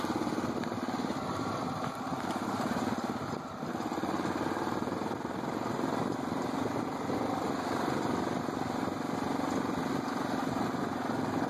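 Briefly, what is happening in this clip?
ATV engine running steadily under way.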